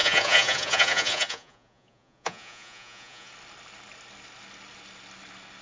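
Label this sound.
soda fountain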